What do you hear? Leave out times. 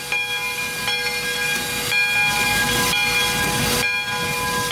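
Atchison, Topeka and Santa Fe #3415, a 1919 Baldwin 4-6-2 Pacific steam locomotive, hissing steam at low speed. Several steady tones run under the hiss, with faint knocks recurring through it.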